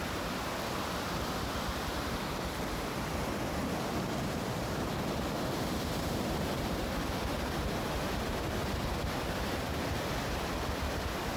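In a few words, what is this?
ocean waves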